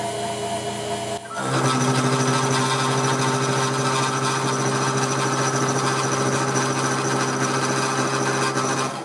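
MAXNC CNC mill spindle, driven by a treadmill motor, running with a steady hum. About a second in, the end mill starts cutting a metal plate and the sound gets louder and rougher, holding steady through the cut until it fades out near the end.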